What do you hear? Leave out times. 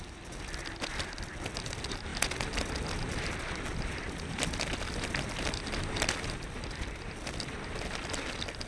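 Wind buffeting the microphone while a mountain bike rolls fast down a rough, rutted dirt track, with steady tyre rumble and frequent sharp knocks and rattles as the bike and camera jolt over bumps.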